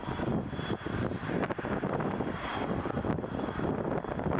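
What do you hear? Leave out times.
Class 66 diesel freight locomotive running: a steady, loud drone from its two-stroke EMD diesel engine.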